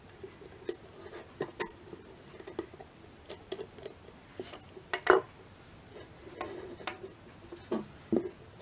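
Small steel pistol parts and a small screwdriver clicking and clinking as a Wildey pistol's barrel rib is fitted over its gas regulator detent, a scatter of separate light taps with the loudest clink about four and a half seconds in.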